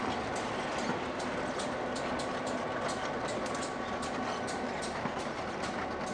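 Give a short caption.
Conrail GP10 diesel locomotives, rebuilt GP9s with EMD two-stroke diesel engines, rolling slowly past with their engines running. Their wheels clatter over the rail joints, a quick irregular string of sharp clicks.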